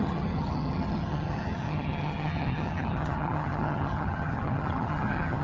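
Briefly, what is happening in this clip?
Steady low outdoor rumble, even throughout with no rise or fall.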